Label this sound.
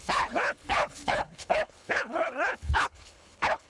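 dog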